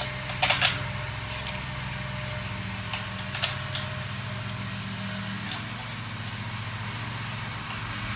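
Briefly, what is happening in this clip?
Small clicks and taps of bolts, washers and nuts being fitted by hand on a plastic bumper bushing around a metal dock post.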